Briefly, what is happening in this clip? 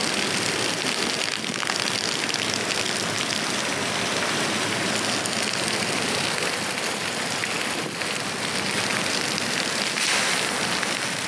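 Steady storm rain: an even hiss of falling drops that does not let up.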